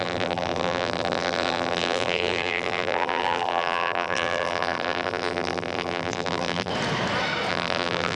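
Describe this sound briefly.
Gymnasium din at a boys' basketball game: many overlapping voices of players and spectators echoing in the hall, with a basketball bouncing on the hardwood floor, steady throughout.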